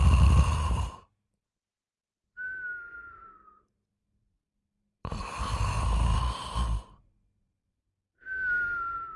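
A man snoring: a loud, rattling snore followed by a softer breath with a whistle that falls slightly in pitch, heard twice in a slow, even rhythm.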